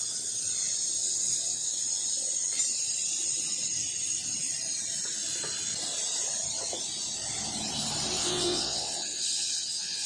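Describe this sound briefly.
Gas welding torch flame hissing steadily while an aluminium pipe joint is welded.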